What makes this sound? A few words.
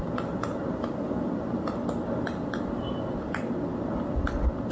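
marker pen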